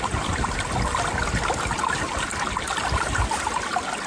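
Small creek running between snow banks and thin ice: a steady, faint rush of water with small bubbling notes.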